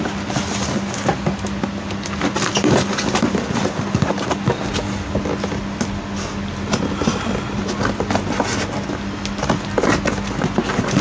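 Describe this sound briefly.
Scissors snipping and scraping through packing tape and cardboard on a parcel box, with hands pressing and rubbing the cardboard: irregular sharp clicks and scrapes.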